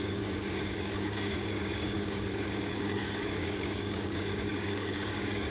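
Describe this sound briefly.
Roughing gouge cutting an oak blank spinning on a wood lathe: a steady rasping hiss of wood being roughed down to round, over the lathe motor's steady hum.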